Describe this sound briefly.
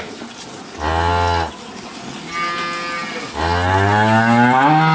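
Dairy cows mooing in the shed.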